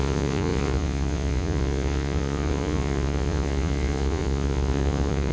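Steady low mechanical hum, like a motor or engine running continuously, with a slight change in its tone about a second in.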